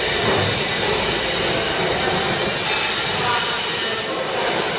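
Paper slitting and rewinding machine running, a steady mechanical rumble and hiss with faint steady whining tones.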